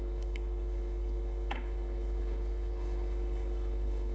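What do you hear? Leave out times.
Loud, steady electrical mains hum with a buzz of evenly spaced overtones, carried through the chamber's microphone and sound system.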